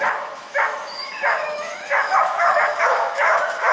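Several sled dogs barking and yapping, many barks in quick succession, busier and louder in the second half.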